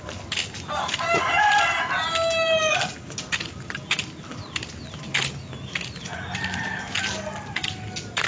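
A rooster crowing: one loud crow about half a second in that lasts about two seconds and ends on a long falling note, then a second, fainter crow about six seconds in. Scattered light clicks run underneath.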